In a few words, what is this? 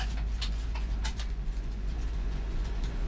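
car engine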